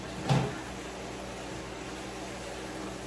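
A single dull knock in a kitchen about half a second in, over a steady low hum.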